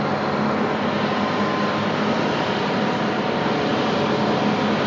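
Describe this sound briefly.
Heavy diesel earthmoving machinery running steadily under load, with the engine drone and the scrape and clatter of work mixed together.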